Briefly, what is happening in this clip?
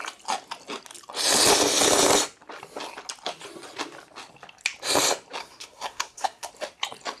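Close-miked eating sounds of curry ramen and kimchi: steady wet chewing with many small lip-smacking clicks.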